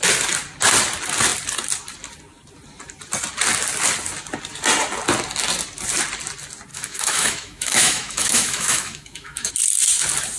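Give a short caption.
Clear plastic wrapping around a folded ironing board being handled, crinkling and crackling in irregular sharp bursts with a few louder rustles.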